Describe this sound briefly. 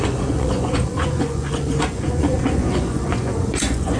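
Close-miked chewing of a mouthful of rice and chicken curry, with clicking mouth sounds and a few loud crunchy bites.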